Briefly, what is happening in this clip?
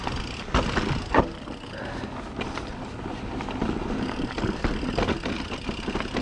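Mountain e-bike rattling down a rough, rocky trail, with tyres crunching over rock and frequent sharp knocks and clatter from the frame, chain and suspension over a steady low rumble.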